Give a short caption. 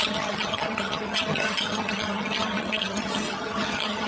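Eating sounds: chewing with the mouth closed and chopsticks clicking and scraping in a bowl, heard as many short, irregular clicks over a steady low hum.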